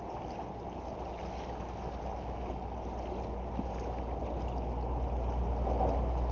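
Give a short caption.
Wind rumbling on the microphone over water lapping against a kayak hull, a steady rush that grows gradually louder.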